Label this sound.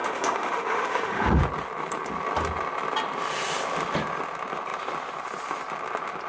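pouring fluid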